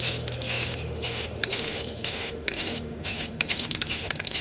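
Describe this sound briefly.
Aerosol spray-paint can at work on an engine block.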